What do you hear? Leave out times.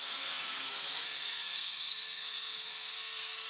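Angle grinder running steadily with a high whine as its spinning brush disc scrubs rust and dirt off a car's wheel hub face.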